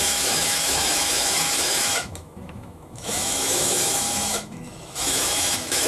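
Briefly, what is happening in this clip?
Cordless drill widening a hole in a leather suitcase's corner.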